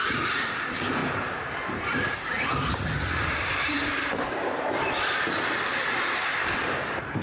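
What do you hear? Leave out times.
Solid-axle R/C monster truck running hard over ramps: its motor's pitch rises and falls as the throttle is worked, and it knocks down hard on landings.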